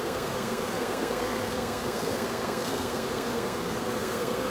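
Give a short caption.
Many honeybees flying around the entrance of a Langstroth hive, a steady, even hum.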